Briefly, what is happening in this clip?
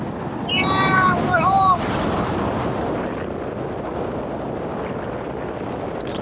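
Wind rushing over a camera outside the window of a moving pickup truck towing a boat, over steady road and tyre noise.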